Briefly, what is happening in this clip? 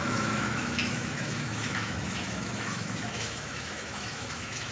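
Steady rain falling on a corrugated roof and dripping off its edge, a continuous hiss with scattered small drop ticks, easing slightly over the course.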